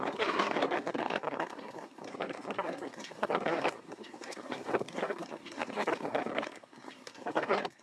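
Strong wind buffeting the microphone, the rushing noise swelling and dropping in gusts every second or two.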